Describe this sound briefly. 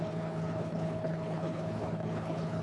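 Inside a 2001 New Flyer C40LF transit bus cruising at freeway speed: the steady drone of its Cummins C Gas Plus natural-gas engine and Allison B400R automatic transmission, with a thin whine that creeps slightly upward in pitch, over tyre and road noise.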